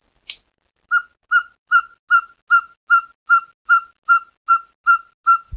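A night bird's call: an even series of about thirteen short whistled notes at one pitch, about two and a half a second, starting just after a brief hiss.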